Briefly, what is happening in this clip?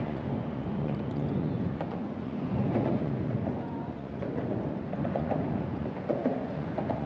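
Wind buffeting the microphone over open, choppy sea water, a steady rushing noise, with faint muffled voices now and then.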